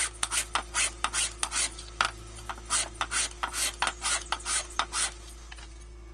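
Edge of a 1/4-inch aluminium plate being sanded: rubbed back and forth on sandpaper taped to a flat block, a rapid rasping scrape of about three strokes a second that stops about five seconds in.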